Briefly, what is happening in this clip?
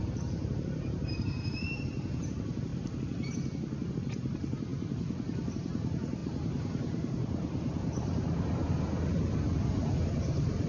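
An engine running steadily.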